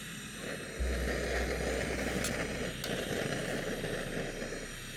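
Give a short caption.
A metal spoon scooping vegetable curry out of a small camping pot and spreading it on bread.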